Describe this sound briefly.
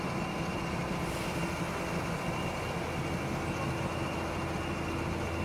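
Trailer-mounted wood crusher (wood chipper) running steadily while chipping wood, a continuous loud mechanical drone with a steady high whine over it.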